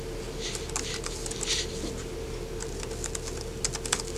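Typing on a Lenovo N23 Chromebook's keyboard: quick, irregular, soft key clicks over a steady low hum.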